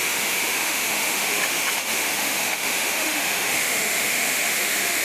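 Waterfall crashing onto rocks and into a pool: a loud, steady rush of falling water.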